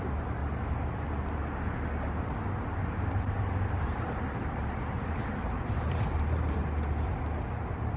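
Wind buffeting the microphone: a steady low rumble that swells and eases, under a broad outdoor hiss.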